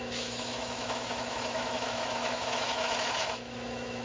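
Belt sander running with the edge of a small wooden wheel, spinning on a screwdriver shaft, held against the sanding belt: a steady rasping hiss of wood being sanded over the motor's hum, starting just after the beginning and stopping shortly before the end.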